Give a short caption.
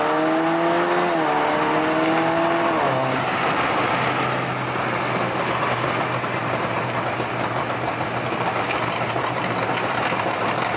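Alfa Romeo's turbocharged 2.0-litre engine accelerating hard, heard from inside the cabin.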